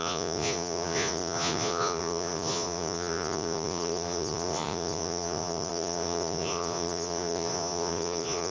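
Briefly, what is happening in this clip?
Crickets trilling steadily over a faint steady hum.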